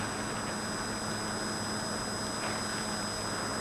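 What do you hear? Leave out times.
Onboard sound of a Bixler 2 foam RC plane in flight: a steady rush of air over the airframe with the even hum of its pusher propeller, driven by a Turnigy D2826-10 1400kv brushless motor turning an 8x5 prop.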